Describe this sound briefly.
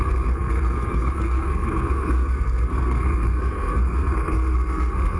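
Steady, loud rush of wind and road noise on a handlebar-mounted camera's microphone while a bicycle rolls along a road.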